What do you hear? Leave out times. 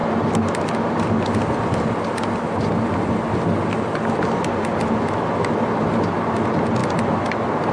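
A car driving along, heard from inside the cabin: steady road and engine noise with a steady low hum, broken by scattered light clicks and rattles.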